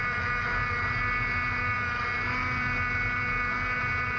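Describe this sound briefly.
Snowmobile running at about 75 mph. The engine holds one steady high note throughout, over constant low wind noise.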